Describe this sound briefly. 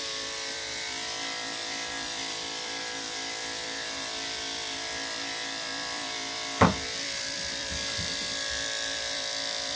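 Corded electric dog clippers running steadily as they are worked through a dog's coat, a constant motor hum with a high hiss.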